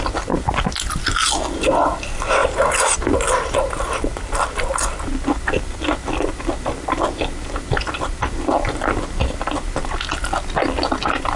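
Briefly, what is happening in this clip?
A person eating a crisp pan-fried Korean dessert: repeated crunchy bites and chewing, with many small crunches and mouth clicks.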